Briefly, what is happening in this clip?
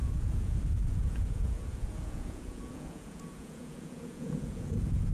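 Wind buffeting the microphone.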